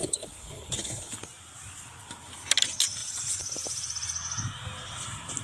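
Clicks and knocks from handling the wire-mesh garden gate while stepping through it, with a sharp pair of clicks about two and a half seconds in. Right after, a rapid high trill lasts about a second and a half.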